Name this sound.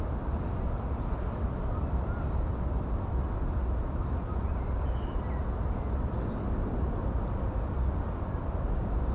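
ambience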